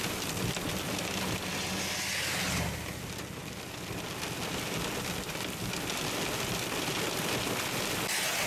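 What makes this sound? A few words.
rain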